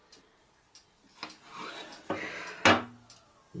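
Handling sounds of an upturned plastic pour cup being lifted off a canvas: a soft scraping rustle in the middle, then a sharp knock near the three-second mark. Faint scattered ticks sit underneath.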